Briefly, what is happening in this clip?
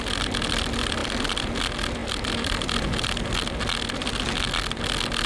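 Bicycle rolling along a cracked paved road: steady tyre and road noise with quick irregular rattles from the bike, and a car running behind it.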